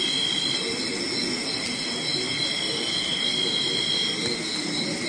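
Night chorus of crickets and other insects: a steady chirring on several high pitches, over a faint low rush.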